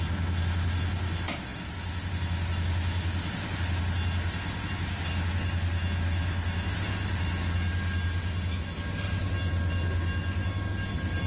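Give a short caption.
Loaded coal hopper cars rolling slowly past: a steady low rumble of steel wheels on rail with faint clicking from the rail joints.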